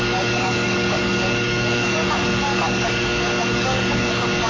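Cabin noise of a Fokker 70 climbing out after take-off: its rear-mounted Rolls-Royce Tay turbofans run as a loud, steady rush with several steady whining tones over it.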